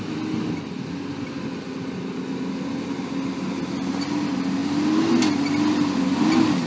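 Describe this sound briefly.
Nissan GU Patrol's TD42T turbo-diesel straight-six working under load as the 4WD crawls over a rutted dirt track. The revs rise and fall.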